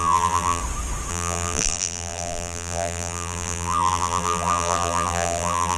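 A slingshot shot: one sharp snap of the released rubber bands about two seconds in, over birds calling repeatedly in the background.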